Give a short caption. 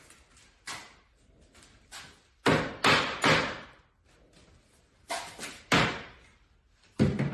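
A mallet hammering PVC pipe into its fittings, seating the joints of a pipe panel. The sharp strikes come in quick runs of two to four, with fainter taps between the runs.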